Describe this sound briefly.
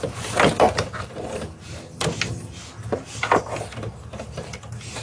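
Scattered metallic clicks and clinks of a wrench and parts being handled on a car's power steering pump, with quiet gaps between them.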